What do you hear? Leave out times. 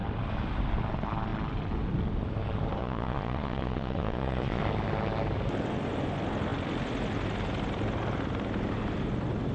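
Military helicopters flying low: steady rotor beat and turbine noise from a CH-53 heavy-lift helicopter and an AH-1Z Viper attack helicopter.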